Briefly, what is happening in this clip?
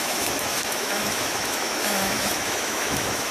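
Steady rushing of a shallow stream mixed with the scattered crackles of a wood campfire grilling a fish, with a thin steady high whine over it.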